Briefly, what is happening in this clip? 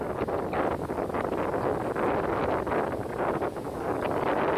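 Rough sea surf breaking on the shore, mixed with strong wind buffeting the microphone.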